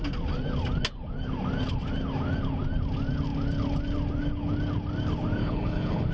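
Police car siren in a fast yelp, rising and falling about two and a half times a second over the patrol car's engine and road noise during a high-speed pursuit. A sharp click breaks it briefly about a second in.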